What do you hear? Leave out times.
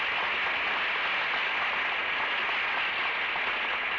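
Studio audience applauding steadily, heard on an old radio broadcast recording.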